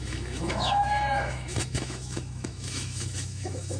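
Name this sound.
rooster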